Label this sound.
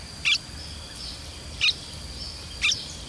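bulbul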